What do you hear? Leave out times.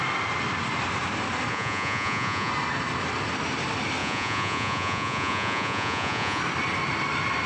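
Loud, steady din of an indoor amusement park, with a small roller coaster's train rolling along its steel track.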